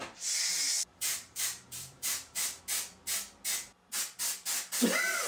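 Aerosol spray can hissing as black paint is sprayed through a beard stencil: one long spray, then a quick run of short bursts about three a second, then another long spray near the end.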